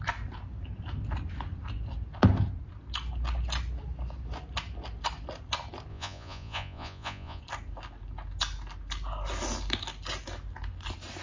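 Close-miked eating sounds of a person biting and chewing cooked seafood: a dense run of wet clicks and smacks, several a second. A sharp, loud bite comes about two and a half seconds in, and a longer rustling stretch about nine and a half seconds in.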